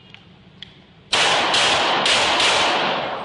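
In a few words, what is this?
pistol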